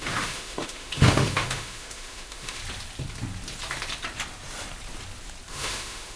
ruin of german ammunition factory, Ludwikowice Klodzkie, Poland - inside a tunnel
18 July 2008, 15:20